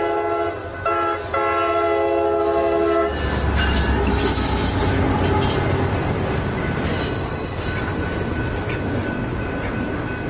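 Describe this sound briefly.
Freight train horn sounding its chord in blasts.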